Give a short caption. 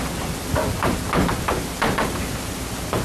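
Chalk writing on a chalkboard: about ten sharp, irregular taps with short scratchy strokes as letters are written.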